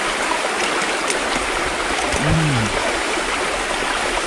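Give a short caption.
Steady rush of flowing stream water, even and unbroken.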